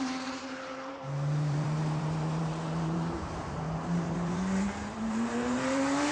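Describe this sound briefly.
BMW 1M Coupe's twin-turbo straight-six through an Akrapovic Evolution titanium exhaust, accelerating hard.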